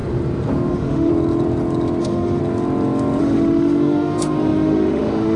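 BMW E92 M3's 4.0-litre V8 heard from inside the cabin, accelerating hard out of a corner, its pitch climbing steadily from about half a second in, over tyre and road rumble.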